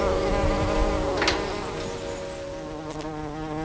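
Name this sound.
bee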